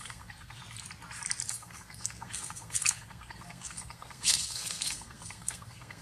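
Dry fallen leaves crunching and rustling in short bursts under a long-tailed macaque moving over leaf litter, with small clicks of the monkey chewing its food. The longest rustle comes about four and a half seconds in.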